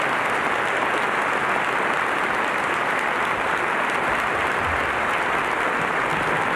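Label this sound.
audience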